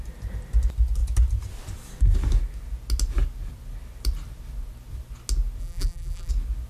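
Computer keyboard keys clicking irregularly as text is typed, with soft low thuds under the keystrokes.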